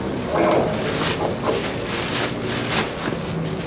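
Motor of a retractable outdoor ceiling awning running steadily as the fabric rolls in, with a short vocal sound about a second in.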